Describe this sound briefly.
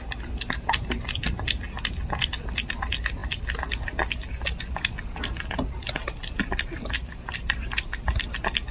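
A micro Chihuahua puppy eating a loaf of soft wet food from a dish, with rapid, continuous small wet chewing and licking clicks.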